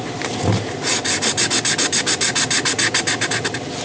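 Sharpie permanent marker colouring in a solid area on sketchbook paper, rubbed rapidly back and forth: a fast, even run of strokes, about nine a second, starting about a second in and stopping just before the end.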